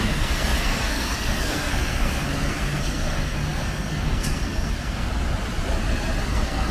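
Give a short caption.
City street traffic noise: a steady hum of passing vehicles.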